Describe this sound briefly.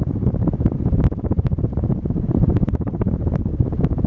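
Casablanca Lanai ceiling fan running, its blade draught buffeting the microphone as a loud, low rumble with irregular faint clicks throughout.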